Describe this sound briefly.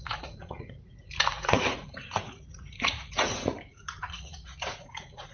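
Dog chewing food close to the microphone: a run of irregular crunching chews and mouth clicks.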